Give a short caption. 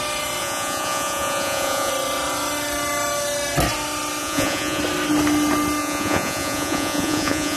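Hydraulic power unit of a vertical clothes baler running with a steady hum as the press works.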